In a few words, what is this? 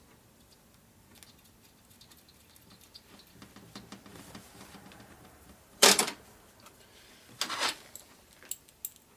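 ratchet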